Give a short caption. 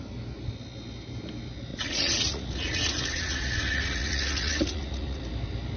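Water gushing from an outdoor wall tap.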